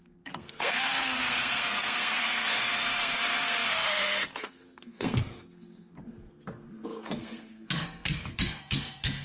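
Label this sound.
drill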